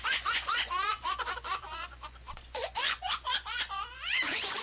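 High-pitched laughter in many quick rising and falling bursts over a steady low hum, ending with a steep rising sweep about four seconds in.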